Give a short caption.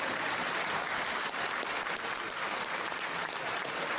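Audience applauding steadily.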